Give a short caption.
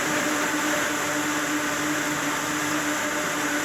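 Rows of ring spinning frames running in a spinning mill: a loud, steady mechanical drone with a constant low hum.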